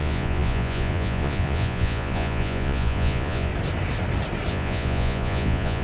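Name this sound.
colored pencil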